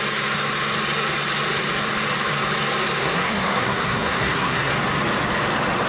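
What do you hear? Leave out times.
A Soviet Salut electric juicer (Penzmash SVPR-201) running with a loud, steady vibrating hum while whole tomatoes are pushed in and pulped.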